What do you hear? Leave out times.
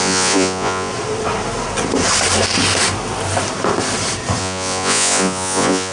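Hands handling a cardboard MacBook Pro retail box, sliding and rubbing it over a fabric bedspread with a run of rustling swishes and small clicks.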